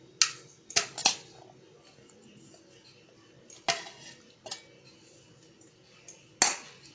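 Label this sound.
cooking pot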